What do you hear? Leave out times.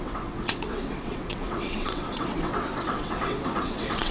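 Small plastic iPod Classic parts handled close to the microphone: light scraping and rustling with a few sharp clicks of plastic.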